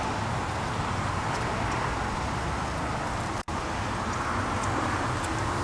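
Steady outdoor background noise, a hiss with a low hum under it, that cuts out for an instant about three and a half seconds in.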